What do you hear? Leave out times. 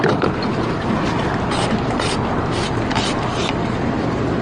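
Steady low running noise of a motor yacht's engines idling, mixed with wind.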